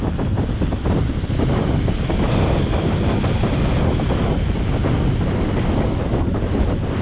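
Steady wind rushing over the microphone, the airflow of a paraglider in flight, loudest in the low rumble and never letting up.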